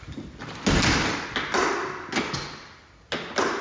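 A door shutting with a thud about a second in, then a few footsteps on a hard floor.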